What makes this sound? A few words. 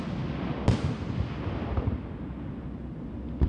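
fireworks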